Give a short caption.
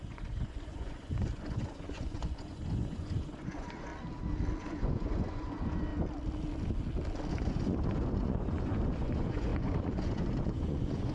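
Mountain bike ridden down a rocky trail: tyres rumbling over rock, with the bike rattling and clattering and wind buffeting the camera microphone.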